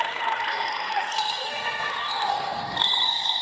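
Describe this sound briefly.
Handball bouncing on a wooden indoor court during play, with voices of players and spectators throughout, echoing in the hall.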